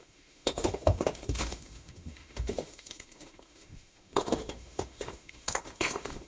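Quilts and blankets being lifted and set down, with knocks and clinks of metal pots and dishes, in two spells of handling noise.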